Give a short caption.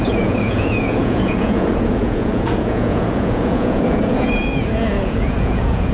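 Steady rushing and churning of water around a river rapids raft ride as the raft moves along its channel.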